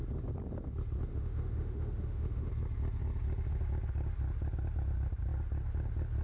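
Freshly built Subaru STI EJ257 turbocharged flat-four idling on its first tune, heard at the quad exhaust tips. It is a steady, deep, lumpy exhaust rumble.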